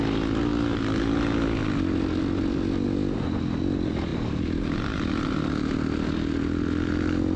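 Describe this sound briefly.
Motorcycle engine running steadily, its pitch rising and falling a little with the throttle.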